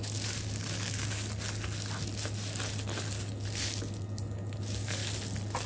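Plastic packaging crinkling and rustling as it is handled and unwrapped from a small box, over a steady low hum.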